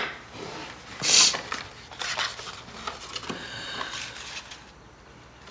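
A few short, soft rustling sounds over a quiet room, the loudest about one and a half seconds in.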